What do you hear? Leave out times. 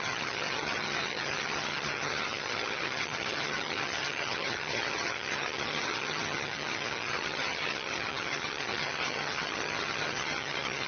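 Torrential rain pouring down, with floodwater rushing along the street. The two blend into one steady, loud rush of noise.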